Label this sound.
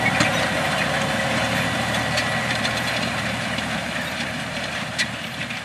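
tractor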